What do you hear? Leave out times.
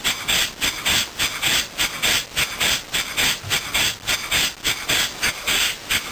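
Homemade single-cylinder oscillating (wobbler) model engine with a 3/4-inch aluminium piston, running steadily and exhausting in rapid, even hissing puffs.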